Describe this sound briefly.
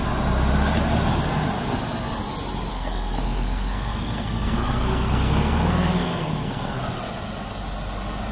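CAT D7R crawler bulldozer's diesel engine working under load as it pushes earth and felled trees, its pitch rising and falling several times as the load changes.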